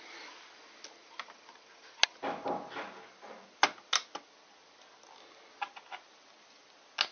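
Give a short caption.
Scattered sharp plastic clicks and knocks of a Dell Inspiron 15 laptop being handled on a table, coming in clusters with short quiet gaps between them.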